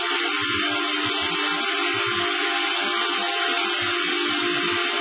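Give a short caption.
A steady machine whir with a hiss and several constant tones that hold without change, and faint scattered low thumps underneath.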